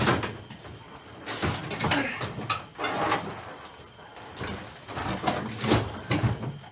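Plastic and metal car interior parts rattling, scraping and clunking in several irregular bursts as a lower dash panel and its metal bracket are pulled loose and moved around.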